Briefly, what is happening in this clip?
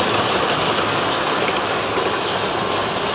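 Model train running along the track.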